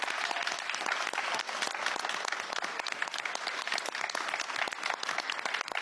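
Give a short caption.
A round of applause from several people clapping their hands, steady and unbroken.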